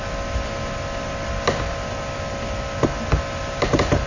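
Scattered computer mouse clicks, a single one about two seconds in and a quick cluster near the end, over a faint steady electrical hum.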